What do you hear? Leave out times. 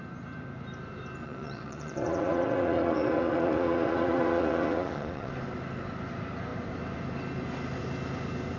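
A CN freight locomotive's multi-note air horn sounds two long blasts, a short one and a final long one, the long-long-short-long grade-crossing signal. Beneath it, the diesel locomotive's engine rumble and the wheel noise grow louder as the train comes close and begins to pass.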